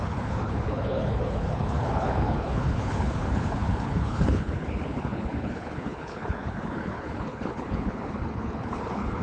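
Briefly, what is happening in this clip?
City street traffic noise: a steady rumble of passing vehicles.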